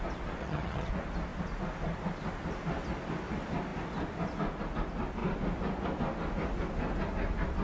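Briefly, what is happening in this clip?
Steam locomotive 50 3648, a DR class 50.35 2-10-0, working hard on its way uphill.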